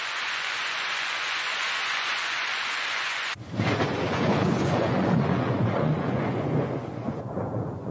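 A steady rain-like hiss fades in, then about three and a half seconds in it cuts abruptly to a deep, continuous thunder-like rumble.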